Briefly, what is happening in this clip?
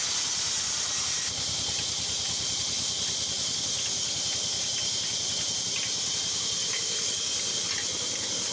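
Large wood band saw running and ripping a log lengthwise: a loud, steady high hiss of the blade cutting through the wood, with a faint whine that comes and goes.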